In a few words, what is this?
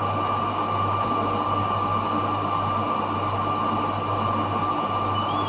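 dry-cleaning machine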